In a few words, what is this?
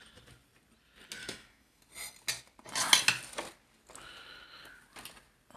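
circuit board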